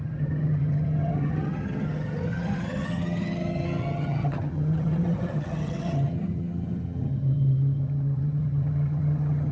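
Race car engine at full throttle, rising in pitch for about five seconds, then a sharp gear change and the engine pulls on at a steadier note.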